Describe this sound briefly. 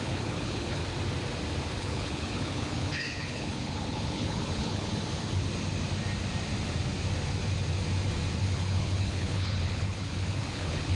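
Automatic powder-coating booth in operation.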